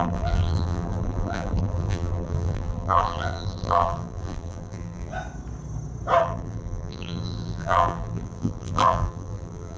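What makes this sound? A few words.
dog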